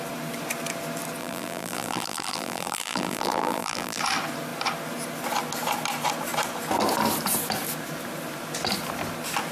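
Small steel hardware handled and threaded on by hand: a threaded rod, coupler nut, jam nuts and washers clicking and clinking against each other and the wooden jig in irregular taps, busiest through the middle of the stretch.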